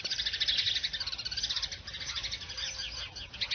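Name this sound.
birds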